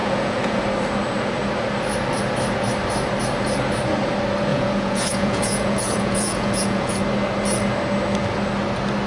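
CNC milling machine's axis drive giving short high-pitched whines in quick succession, about four a second, as the axis is jogged with the manual pulse handwheel. There are two runs, the second louder, over a steady machine hum.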